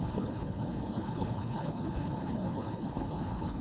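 Steady cabin noise of an airliner on approach, heard from inside the passenger cabin: engine and airflow noise at an even level, with a faint constant hum riding on it.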